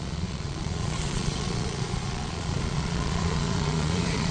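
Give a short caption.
Busy street traffic of motor scooters and a van running close by, with a strong low rumble that grows slightly louder.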